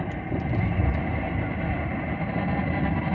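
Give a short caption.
Car driving at city speed, heard from inside the cabin: steady road and engine noise.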